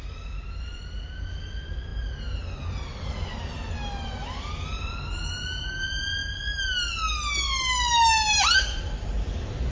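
Emergency-vehicle siren wailing, slowly rising and falling in pitch through two long sweeps. The second sweep is louder and ends in a fast fall that cuts off suddenly about eight and a half seconds in. Low road and engine rumble from inside the car runs underneath.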